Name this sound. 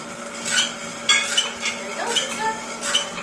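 exercise equipment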